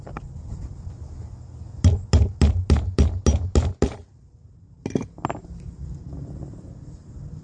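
Hammer striking in quick succession during leatherwork on an axe sheath. There are eight sharp blows at about four a second, then two more about a second later.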